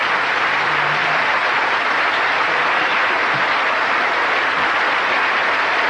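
A large audience applauding, a steady, dense ovation.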